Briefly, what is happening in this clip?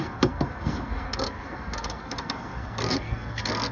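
A socket tool turning a nut onto a bolt on the tailgate's inner metal panel: short, irregular bursts of metallic clicking and scraping as the nut is tightened.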